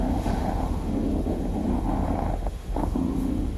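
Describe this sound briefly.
Munchkin kitten purring steadily and softly.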